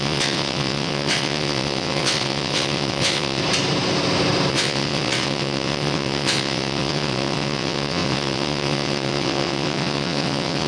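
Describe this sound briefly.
Perkins 4006 inline six-cylinder diesel generator engine running steadily, with a sharp, regular metallic knocking over it; the knock is taken as the sign of wrong injector timing.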